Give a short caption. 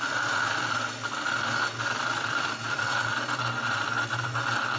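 RF-250S manual cold saw running and cutting through a metal pipe under coolant.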